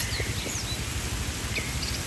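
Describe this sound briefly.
Outdoor farm ambience: a steady low rumble with many faint, short bird chirps scattered throughout.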